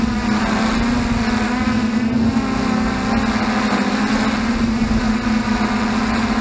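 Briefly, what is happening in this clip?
F450 quadcopter's brushless motors and propellers whining steadily, heard through the onboard camera's microphone, with a little wavering in pitch as the throttle changes.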